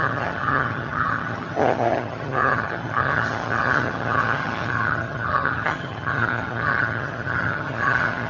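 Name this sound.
bird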